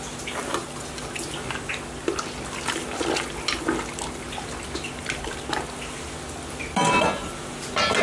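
Wooden chopsticks clicking against a stainless-steel stockpot while stirring. Then the pot's steel lid is set on with two ringing metal clanks, about a second apart, a little after halfway.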